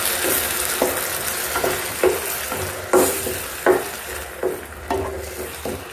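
Chopped onions and tomatoes sizzling in oil in a stainless steel kadai while a wooden spatula stirs them, scraping and knocking against the pan about every half second; the masala is being fried until its raw smell is gone. The sizzle thins out in the second half.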